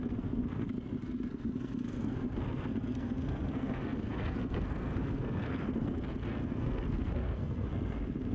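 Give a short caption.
Dirt bike engine running steadily under way over a gravel track.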